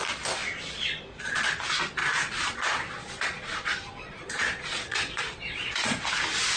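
Scissors cutting through layers of cloth in a series of short, irregularly spaced snips, with the fabric rustling as it is held and handled.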